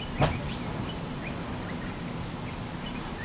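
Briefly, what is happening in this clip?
Dawn birdsong: scattered chirps and short trills from several birds, coming in clusters, over a faint steady background hiss and low hum.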